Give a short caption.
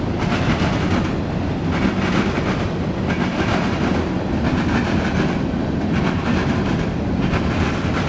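Freight train cars rolling past: a steady rumble of steel wheels on rail.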